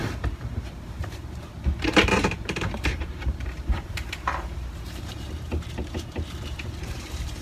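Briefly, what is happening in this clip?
Handling noise: plastic accessory packaging rustling and small items knocking as they are gathered up, in scattered clicks and short rustles.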